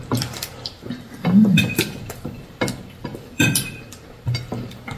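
Forks and spoons clinking now and then against plates as people eat, with one sharper clink about three and a half seconds in.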